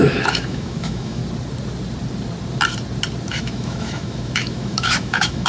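Metal fork scraping and clicking against the inside of an opened tuna can as tuna is dug out, a few light clicks from about halfway in and more of them near the end.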